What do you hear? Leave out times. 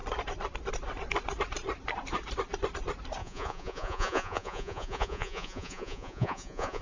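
Close-miked eating sounds: wet chewing and slurping of stir-fried noodles and vegetables, with many quick mouth clicks and smacks and breathy sucking-in of long strands.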